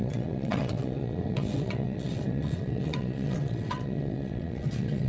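A few light, irregular clicks and taps from small hand work, over a steady low background noise.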